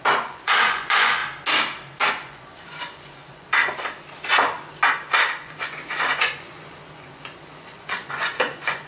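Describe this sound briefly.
Claw hammer striking iron nails in a wooden board to knock them out.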